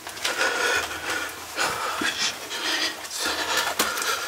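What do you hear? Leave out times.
A person breathing hard in a narrow concrete tunnel.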